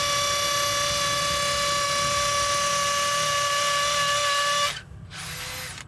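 DeWalt DCD805 brushless cordless hammer drill in hammer mode, boring a 12 mm masonry bit into a wall: a loud, steady, high-pitched buzz that stops about four and a half seconds in, followed by one short burst near the end.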